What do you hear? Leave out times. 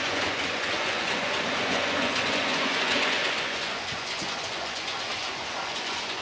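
Model railway trains running on the layout's track.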